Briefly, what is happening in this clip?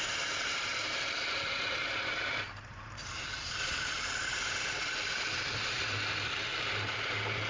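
Wood lathe turning a wooden cylinder while a hand-held chisel cuts into it: a steady hissing scrape over a low, even motor hum.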